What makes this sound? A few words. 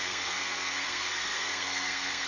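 jigsaw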